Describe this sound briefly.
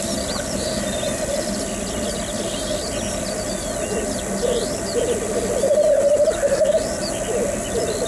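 Black grouse lekking: the males' continuous low, bubbling coo rises and falls, swelling into several louder bouts. Thin, high chirps of small birds sound over it.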